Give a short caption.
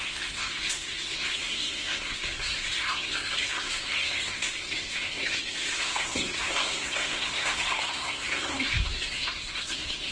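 Steady rushing hiss of a pot of water boiling hard over a gas burner.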